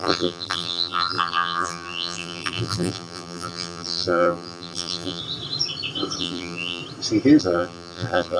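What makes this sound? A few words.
footsteps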